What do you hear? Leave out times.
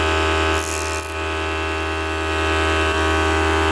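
Homemade disc sander driven by a 775 DC motor, running with a steady whine while workpieces are pressed against the spinning sanding disc, giving a rough grinding rasp.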